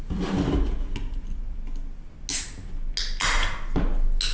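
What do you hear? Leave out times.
Soft clicks and handling noises close to a microphone at a computer desk.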